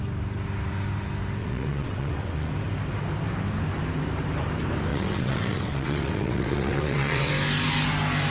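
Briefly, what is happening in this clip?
Off-road trucks' engines revving in a mud pit, the pitch climbing and falling several times. A few spells of hissing splatter come from spinning tyres throwing mud and water.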